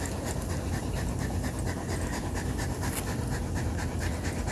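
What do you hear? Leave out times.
A dog panting steadily.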